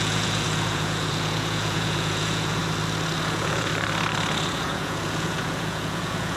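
Maule M5 light aircraft's piston engine and propeller running at low power while taxiing, a steady drone that grows slightly quieter near the end.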